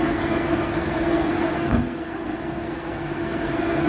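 Steady kitchen hum over the rush of a gas stove burner; about halfway through, a sharp click as the stove knob is turned down to the lowest flame, after which the rush is a little quieter.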